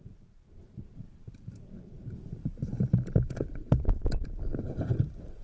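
Band-powered speargun being loaded underwater: low rumbling of water and handling builds from about two and a half seconds in, with a run of sharp clicks and knocks as the rubber bands are stretched back along the shaft.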